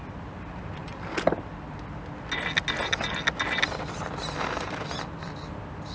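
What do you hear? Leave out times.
Homemade 1/10-scale RC rock crawler working over stones.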